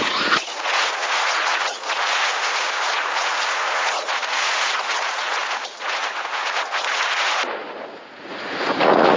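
Skis sliding and scraping over hard-packed groomed snow: a steady hiss broken by short edge scrapes, dropping away briefly about eight seconds in.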